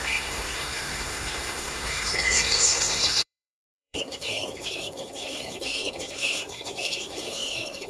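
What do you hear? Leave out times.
Small waterfall splashing steadily over rocks while songbirds sing.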